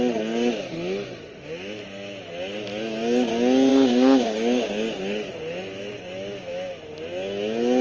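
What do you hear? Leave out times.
Snowmobile engine working through deep powder, the revs rising and falling constantly as the throttle is worked.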